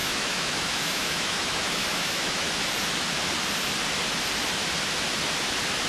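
Steady, even hiss of background noise with no distinct sounds standing out.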